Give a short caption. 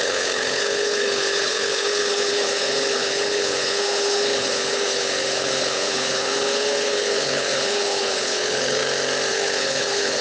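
Craftsman brushless cordless hammer drill boring into a concrete block with a 1/2-inch masonry bit, running steadily under load with a constant motor whine throughout.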